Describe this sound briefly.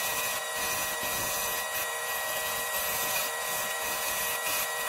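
Benchtop drill press spinning a wire wheel brush while an andiron's iron part is held against it to scrub off rust, heard faint and steady with a constant high whine.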